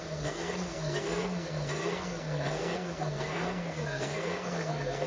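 A Volkswagen saloon's diesel engine held at high revs for an exhaust sound-level measurement, its speed rising and falling about twice a second while it blows thick black smoke.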